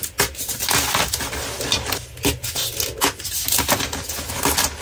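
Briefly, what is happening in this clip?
Dyed gym chalk blocks being crushed and crumbled between the fingers: a dense run of irregular dry crunches and crackles, with powder and small chunks rustling on the pile.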